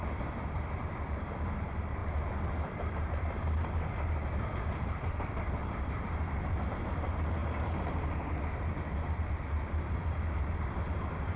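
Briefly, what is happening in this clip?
Covered hopper cars of a CSX freight train rolling past close by: a loud, steady rumble of steel wheels on the rails.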